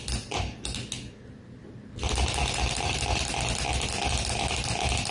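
Six-cylinder rotary Stirling engine with metal balls rattling inside its cylinders. It gives a few irregular clicks as it is turned by hand, falls quiet briefly, then from about one and a half seconds in starts a fast, continuous clicking rattle as it runs.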